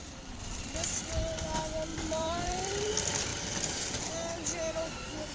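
A quiet voice making short wordless sounds, over a steady background of rumble and hiss.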